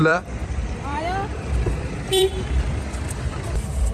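A vehicle horn gives one short beep about halfway through, over a steady low rumble. A voice speaks briefly at the start.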